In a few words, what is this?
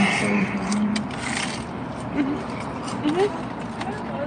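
voice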